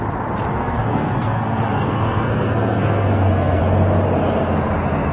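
Steady low engine rumble over outdoor street noise, growing a little louder in the middle.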